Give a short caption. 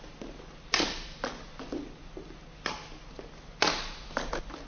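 Badminton racket striking the shuttlecock in forehand net kills.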